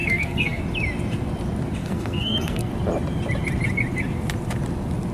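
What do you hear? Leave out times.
A bird chirping outdoors.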